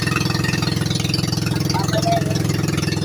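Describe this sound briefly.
Engine of a motorized outrigger boat (bangka) running steadily under way, a constant low drone that does not change in speed.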